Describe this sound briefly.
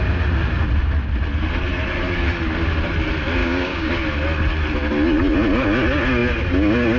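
1985 Honda CR250R two-stroke motocross engine revving up and down in quick, repeated swells as the throttle is worked, over a steady low rumble.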